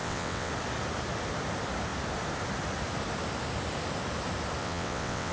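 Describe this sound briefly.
Waterfall: fast river water rushing and churning over rock ledges at the head of the falls, a loud, steady rush with no let-up.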